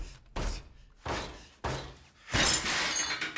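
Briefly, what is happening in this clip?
A man striking and smashing things on an office desk.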